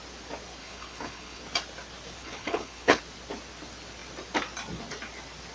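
Scattered light clicks and taps of plastic parts as the paper-feed assembly of a disassembled Canon PIXMA MG3510 inkjet printer is handled and fitted into its chassis, with the sharpest click a little over two and a half seconds in.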